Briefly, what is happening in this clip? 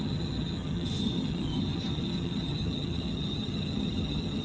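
London Northwestern Railway Class 350 Desiro electric multiple unit running past along the platform.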